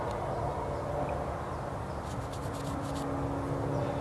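Outdoor ambience with a steady low drone and a few faint ticks.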